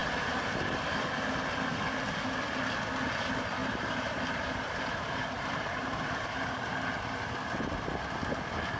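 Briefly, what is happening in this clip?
Combine harvester running steadily, with engine and machinery noise and several held tones.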